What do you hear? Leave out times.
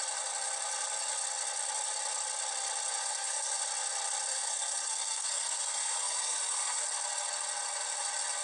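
Sound decoder in an HO scale Atlas MP15DC model locomotive playing its diesel prime mover sound (an EMD 12-645) through two tiny sugar cube speakers. The engine runs steadily with a couple of slight shifts in pitch, and sounds thin, with no deep bass.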